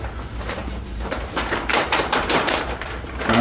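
A clear plastic vacuum-sealer bag crinkling and crackling in quick, irregular bursts as clothes are stuffed into it, with a brief vocal sound near the end.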